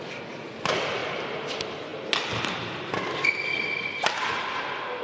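Badminton rally on an indoor court: about half a dozen sharp racket hits on the shuttlecock, roughly a second apart, with short high squeaks of shoes on the court floor in between.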